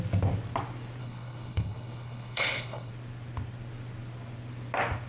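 Small clicks and taps of fingers and a handled iPhone 8 Plus on a desk mat: a quick cluster of little knocks in the first second, then single sharper taps, the strongest about halfway through and another near the end, over a low steady hum.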